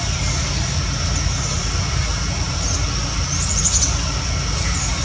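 Forest ambience: a steady high-pitched insect drone over a low rumble, with a few brief high chirps, the clearest about three and a half seconds in.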